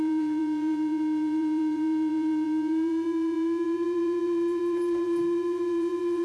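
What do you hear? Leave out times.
Triangle-wave output of a Befaco Even analog VCO.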